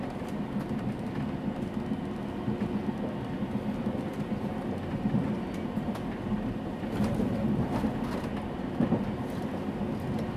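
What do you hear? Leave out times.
Tram running along its track, heard from inside the passenger cabin: a steady low rolling rumble of wheels on rails.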